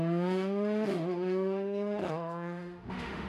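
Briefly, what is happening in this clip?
Rally cars at stage speed, engines revving hard, the pitch climbing through each gear and dropping sharply at every shift and lift for braking, one car after another.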